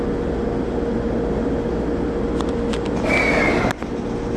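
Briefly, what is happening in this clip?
Steady hum of a train car's onboard equipment while the train stands at a station.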